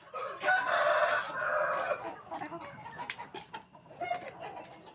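A flock of chickens: a rooster crows once, starting about a second in, then softer clucking follows with scattered short clicks.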